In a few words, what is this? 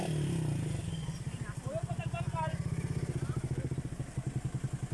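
motorcycle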